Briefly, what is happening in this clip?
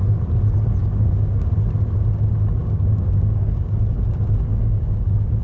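Car driving at a steady pace.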